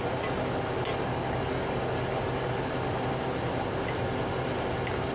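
Wooden spatula stirring food in a stainless steel pot, knocking against the pot a handful of times at uneven intervals, the loudest knock a little under a second in, over a steady background hum.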